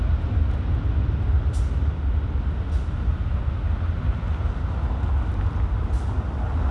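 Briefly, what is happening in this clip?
City buses driving past close by, one after the other.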